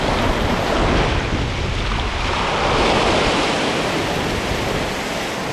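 Sea swell surging and washing over the rocky ledge and kelp, one wave rushing in about halfway through, with wind buffeting the microphone.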